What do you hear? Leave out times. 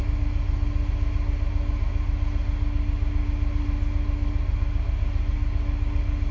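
Steady low rumble with a constant droning hum and no sudden sounds: machinery noise of a ship under way at sea.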